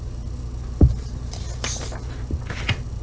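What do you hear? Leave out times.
Paper booklet being handled and its page turned: a scattered series of soft taps and rustles of paper.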